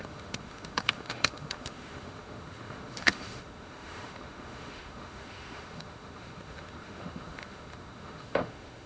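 Cooking a pot of green curry: a steady hiss under the pot, broken by sharp clinks and taps of a ladle and sauce bottles against the pot. There are several quick clinks in the first couple of seconds and the loudest one about three seconds in, and a ringing clink near the end.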